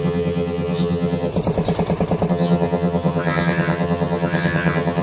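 An engine idling steadily with an even, rapid pulse of about ten beats a second. A crow caws twice in the middle.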